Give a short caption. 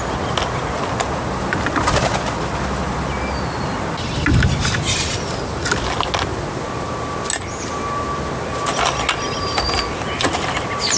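A Steller's jay picking through a steel bowl of peanuts in the shell: sharp clicks and knocks as shells and beak strike the bowl and each other, with a few wing flaps.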